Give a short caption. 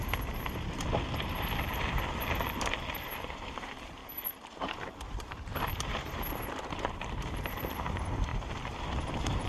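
Mountain bike descending a dirt forest singletrack: tyres rolling over the dirt, the bike rattling over bumps, and rushing air over the microphone.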